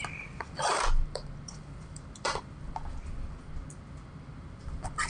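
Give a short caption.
Trading cards and their foil pack wrappers being handled: a string of short sliding, scraping and crinkling sounds.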